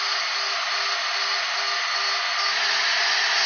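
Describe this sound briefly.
CNC router spindle with a small end mill running and cutting a row of small rectangular slots into a wooden board.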